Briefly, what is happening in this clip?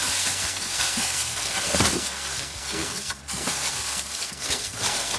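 Plastic wrapping crinkling and rustling as a bagged e-bike hub-motor wheel is handled and lifted out of a cardboard box, with short knocks and scrapes against the cardboard.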